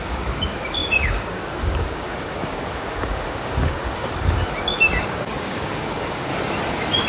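A bird giving three short, high chirps that fall in pitch, a few seconds apart, over steady outdoor background hiss. Soft, low thumps of footsteps walking down stone steps sound under the first half.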